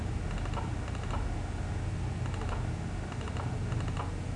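Computer keyboard keys clicking in quick irregular clusters, over a steady low hum.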